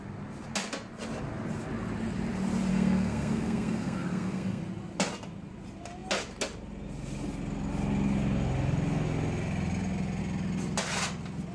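Scattered sharp metal clinks, about seven, as steel cup moulds knock against a steel tray while soan papdi flakes are packed into them. Under them runs a steady low hum of road traffic.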